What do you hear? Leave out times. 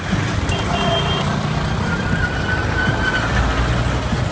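Steady engine rumble and road noise of a moving bus, heard from inside it, amid traffic. Vehicle horns sound briefly several times.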